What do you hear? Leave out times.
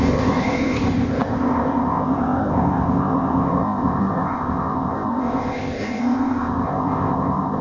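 Ski-Doo Freeride 850 Turbo snowmobile's two-stroke engine working under load in deep snow.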